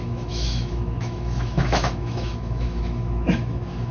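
Rummaging through a cupboard: a few scattered knocks and rustles of things being handled, the sharpest about two seconds in, over a steady low hum.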